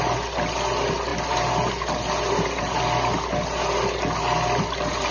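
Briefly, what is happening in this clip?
Electrolux LTC15 top-loading washing machine running with a load of water: a low motor hum under water churning and sloshing in a steady repeating rhythm, with frequent small splashes and knocks.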